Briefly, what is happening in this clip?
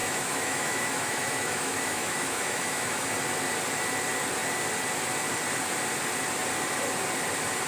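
Laser engraving machine running while its head engraves a sheet: a steady, even blowing noise like a fan or blower, with a few faint steady whining tones over it.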